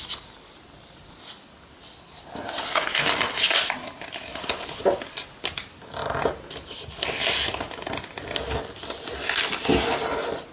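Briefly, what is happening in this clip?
Sheet of origami paper being folded and creased by hand on a tabletop: irregular rustles, paper sliding on itself and fingers pressing along the folds.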